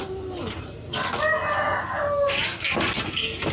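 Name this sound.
rooster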